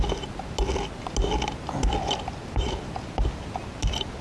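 A prospecting pick chopping into gravelly, stony ground in steady strokes, about one every half-second or so, each strike a sharp crunch with a short gritty ring. It is digging down to a metal detector target.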